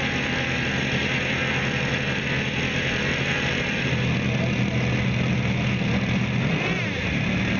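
Glow-plug piston engines of a 1:10 scale RC Lockheed Super Constellation model running at idle on the ground, a steady engine note that grows a little fuller about three and a half seconds in.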